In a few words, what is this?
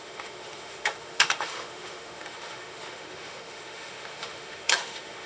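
stirring food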